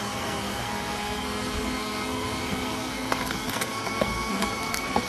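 Electric linear actuator of a Droptail power tailgate lift running with a faint, steady hum as it raises the pickup's tailgate towards closed. A few light clicks come in the second half.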